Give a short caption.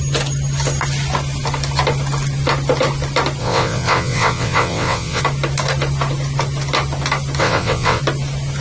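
Screwdriver driving in the screws that hold the front cover on an Eaton Series NRX air circuit breaker: irregular small clicks and taps of the tool and screws against the cover, over a steady low hum.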